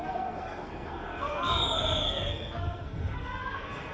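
Referee's whistle blown once for about a second, near the middle, over raised voices in the hall. A few dull thuds on the wrestling mat come during and after it.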